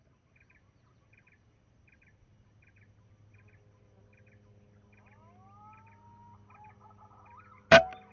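Birds calling, with a short double chirp repeating about twice a second and some whistled glides. About eight seconds in comes the single sharp crack of an air-rifle shot at a perched green pigeon, followed about a second later by a smaller knock.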